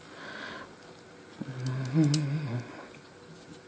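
A woman hums a short wordless "mm" with a gently rising and falling pitch about halfway through, while a few faint ticks come from glass beads and thread being handled.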